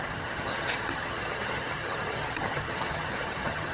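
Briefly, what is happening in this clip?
A hiker's footsteps on a rocky mountain path: a few scattered knocks and clicks over a steady rushing noise.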